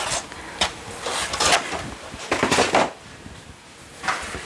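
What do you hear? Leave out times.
Cardboard box and its packing being handled: a series of short scrapes, rustles and knocks.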